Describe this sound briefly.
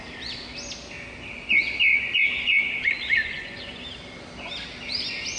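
Birds singing, a steady chorus of chirps and trills.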